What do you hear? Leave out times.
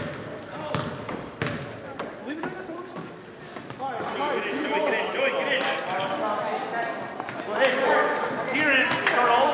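A basketball bouncing on a hardwood gym floor, with sharp repeated thuds, amid the chatter of spectators and players echoing in the gymnasium.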